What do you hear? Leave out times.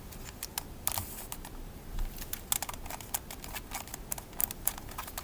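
Plastic pieces of a Redi Barrel twisty puzzle clicking as its corners are turned by hand: quick, irregular clicks.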